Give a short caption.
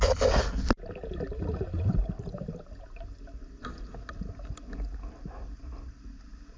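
Muffled underwater sound picked up by a camera while a freediver swims through water weeds: a steady low rumble of moving water, with a few short, louder rushing, gurgling bursts.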